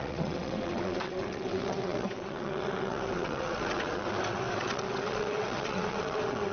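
Land Rover Series IIA short-wheelbase four-cylinder petrol engine pulling hard under load through mud and up a steep bank, its note wavering, with occasional sharp knocks and rattles from the vehicle. The sound drops suddenly near the end.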